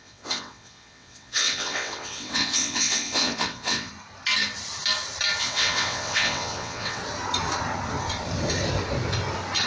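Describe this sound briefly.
Two metal spatulas clinking and scraping rapidly against a large shallow steel pan as fried egg, shrimp and tofu are chopped and stirred.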